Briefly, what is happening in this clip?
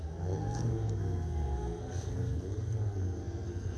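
Several folkrace cars racing around the track, their engines repeatedly revving up and dropping back as they accelerate and change gear, several engine notes overlapping.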